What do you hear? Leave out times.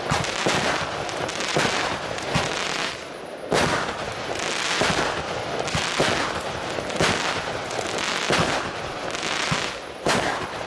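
Aerial fireworks firing in quick succession.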